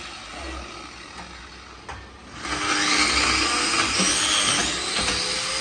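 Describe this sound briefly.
Handheld electric grinder with a trimming disc cutting a cow's hoof, its whine rising and falling in pitch as the disc bites into the horn and eases off.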